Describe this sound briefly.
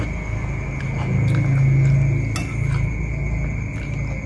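Metal spoon clinking and scraping against a ceramic bowl while eating, with a few sharp clinks.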